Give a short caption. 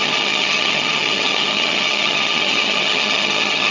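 Machine tools running steadily, a continuous motor and gear whine with several held tones.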